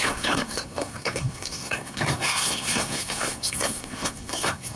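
Small tangled items being worked apart by hand, giving light, irregular clicks and taps with soft rubbing between them.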